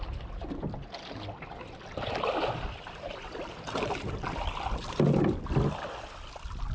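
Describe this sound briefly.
Water sloshing and splashing beside a small fishing boat.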